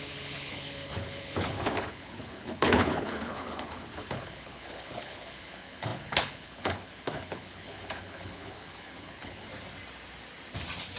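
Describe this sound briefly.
Bucher rear-loader garbage truck at work: sharp knocks and bangs as the rear bin lifter tips and empties a wheelie bin, over the truck's steady running hum.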